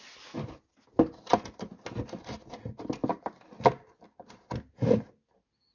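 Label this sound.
plastic parts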